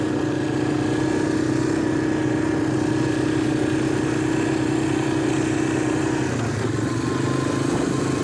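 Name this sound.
ATV engine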